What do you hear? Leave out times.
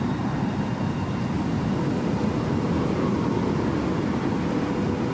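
A steady, dark rumbling drone, with a few faint held tones above it.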